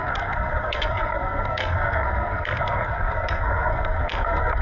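Manual wheelchair wheels rolling over asphalt with a steady rumble and hum, and sharp clicks about once or twice a second as the hiking-pole tips strike the pavement.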